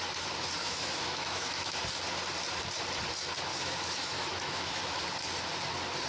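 Steady background hiss with a low hum, broken by faint scattered ticks and rustles of newspaper being handled.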